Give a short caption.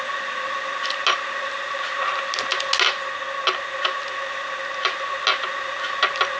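Small plastic Rubik's cube being turned by hand: irregular clicks and clacks as its layers snap round.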